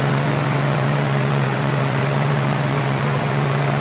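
Steady whoosh and low hum of the box fans set into the paint booth's plastic walls, running without change.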